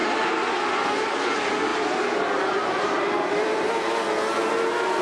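Several dwarf race cars running together, their motorcycle engines making a steady, dense engine sound whose pitches waver slightly up and down as the cars circle the track.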